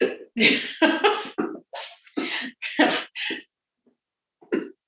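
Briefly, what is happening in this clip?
A woman coughing repeatedly in short bursts, in several bouts, after swallowing an ice cube.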